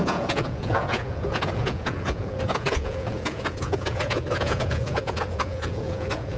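Double-shaft industrial shredder breaking up PVC pipe: rapid, irregular sharp cracks and snaps of the plastic being torn apart over the steady low drone of the running machine.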